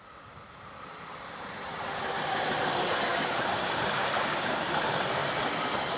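Multiple-unit passenger train approaching and passing at speed: a rushing noise of wheels on rails that grows steadily for about two and a half seconds, then stays loud as the cars go by, with a faint high whine over it, easing off near the end.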